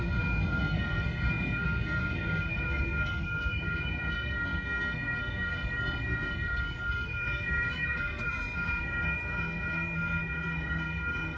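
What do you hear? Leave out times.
Railroad crossing bell ringing steadily over the low rumble of a Union Pacific grain train's hopper cars rolling away from the crossing.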